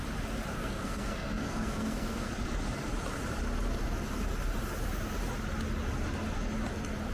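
Busy city ambience: a steady low rumble with a faint constant hum underneath and no single sound standing out.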